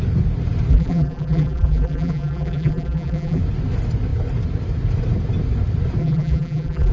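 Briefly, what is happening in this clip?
Steady low rumble of a car's engine and tyres heard inside the cabin while driving.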